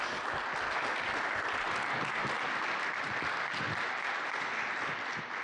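Audience applauding: many hands clapping together, starting just after the beginning and dying away near the end.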